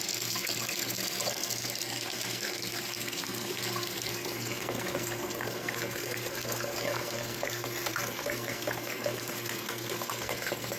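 Water rushing and spraying down a hex-mat sluice, over a steady low machine hum with a regular pulse. From about four and a half seconds in, small ticks and spatters join it as tailings are fed into the head of the sluice.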